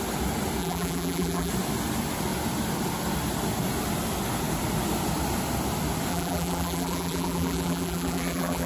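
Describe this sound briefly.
Waterfall pouring into a pool.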